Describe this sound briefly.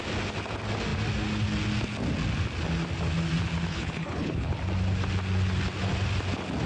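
Fireworks barrage: many shells bursting overhead in quick succession, their bangs and crackle running together into one continuous, loud, thunder-like din.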